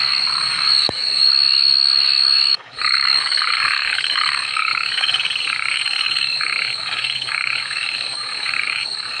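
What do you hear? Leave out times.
A dense chorus of many frogs croaking in rapid, overlapping calls, over a steady high-pitched trill.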